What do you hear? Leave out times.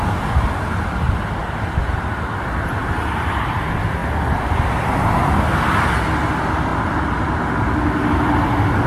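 Twin jet engines of an Airbus A320-200 airliner on final approach: a steady rumble and roar that swells and fades slowly.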